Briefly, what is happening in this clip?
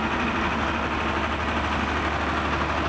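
Train of wooden-bodied passenger carriages rolling past, a steady rumble of wheels on rail with a few sharp clicks over rail joints.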